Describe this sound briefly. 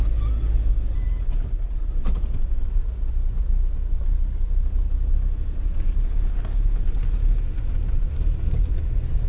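Low rumble of a UAZ off-road vehicle on the move, with a few sharp knocks and rattles.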